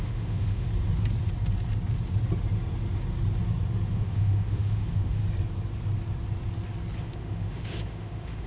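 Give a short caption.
Low, steady rumble of a car driving slowly, heard from inside the cabin.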